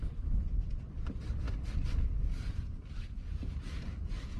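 Wind buffeting the microphone in a steady low rumble, with short repeated scraping strokes of a not-quite-sharp fillet knife sliding between skin and meat on a plastic cutting board.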